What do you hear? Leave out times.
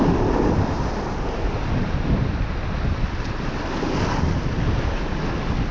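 Strong wind buffeting the microphone over sea surf washing against a pier.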